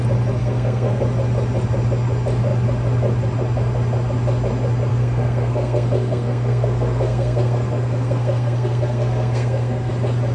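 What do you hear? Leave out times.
Steady low machinery hum from the shop.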